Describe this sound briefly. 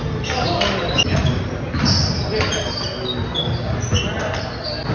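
Badminton rally: sharp racket strikes on the shuttlecock at irregular intervals, many short high sneaker squeaks on the hardwood court, and footfalls, echoing in a large hall.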